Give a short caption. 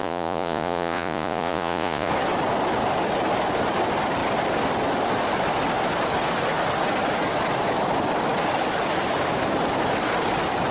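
Flying boat in flight, a powered paraglider with an inflatable boat hull, its caged pusher engine and propeller running steadily with air rushing past. The noise is loud and even, with no change in pitch or level.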